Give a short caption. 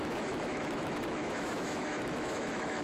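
1975 Evinrude 50 hp two-stroke outboard motor running steadily at speed, pushing a boat over open water, under a rush of wind and water.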